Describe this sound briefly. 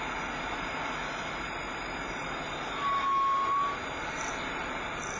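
Vehicle creeping to a stop, heard from inside the cab as a steady running noise.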